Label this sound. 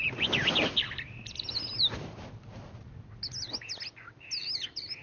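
songbird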